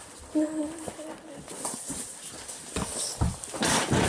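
A short laugh, then handling noise from a phone being moved about, with small clicks and a loud knock near the end.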